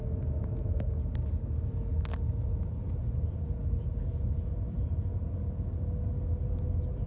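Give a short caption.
Cabin noise inside the Shanghai Transrapid maglev train at speed: a steady low rumble with a faint hum that slowly rises in pitch, and a few faint clicks.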